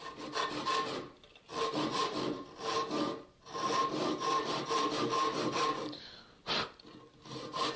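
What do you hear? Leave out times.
Ryoba Japanese pull saw cross-cutting a pine bench leg, stroke after stroke.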